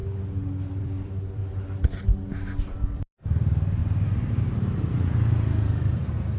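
Steady held tones with a few sharp clicks, broken off by a sudden cut a little past halfway. After the cut, street noise: an even rumble of road traffic with motorbikes.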